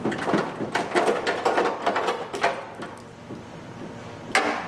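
Wiring harness being pulled out through the holes of a liftgate shell: plastic connectors and wires rattling and scraping against the metal in a quick run of clicks and rustles, easing off about two and a half seconds in, with a few more clicks near the end.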